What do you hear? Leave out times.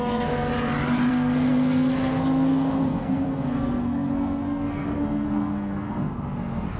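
Race car engines at high revs on the circuit, loud and continuous, the pitch climbing through each gear and dropping at the shifts as cars pass one after another.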